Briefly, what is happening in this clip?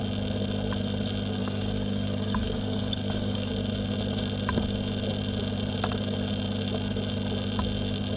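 Steady low mechanical hum with a few faint ticks, heard through a camera submerged in a garden pond.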